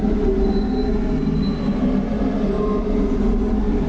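A loud, steady mechanical rumble with low humming tones, like a vehicle running.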